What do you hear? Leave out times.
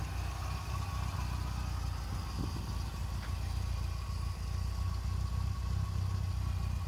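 1971 MGB GT's 1.8-litre B-series four-cylinder engine, fed by twin SU carburettors, idling steadily.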